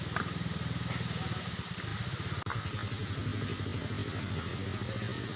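A low, steady engine-like rumble under a light hiss, which drops out for an instant about two and a half seconds in.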